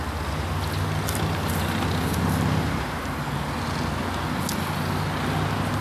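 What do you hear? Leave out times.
A motor vehicle's engine running steadily.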